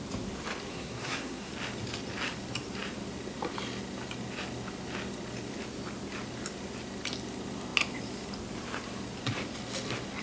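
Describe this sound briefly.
Cinnamon Toast Crunch cereal crunching between the teeth as it is chewed, in short irregular crunches, with now and then a metal spoon clicking in the bowl, over a faint steady hum.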